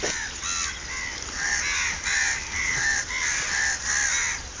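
Crows cawing over and over, short harsh caws following one another in quick succession, two or three a second, from about half a second in.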